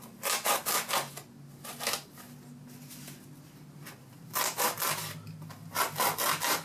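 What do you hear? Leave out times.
A knife sawing V-shaped notches out of a foam pool noodle.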